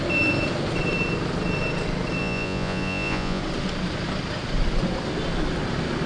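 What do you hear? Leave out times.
Road traffic passing close by, with engines and tyres swelling and fading as cars and a bus go past.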